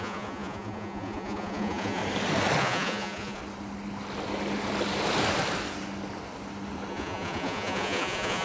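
Small waves of the Sea of Azov washing onto the shore, the surf swelling and falling back about every three seconds. A faint steady hum runs underneath.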